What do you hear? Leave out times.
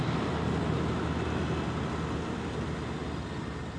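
Airbus A380 jet airliner passing close on final approach with its engines running.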